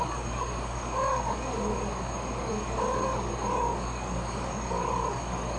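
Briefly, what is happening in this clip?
Two cats' short vocalisations from the 'two talking cats' video, played through a laptop's small speakers.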